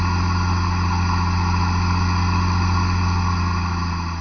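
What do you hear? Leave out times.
MAN D2876 LF05 12.8-litre inline-six turbodiesel running under load on an engine dynamometer.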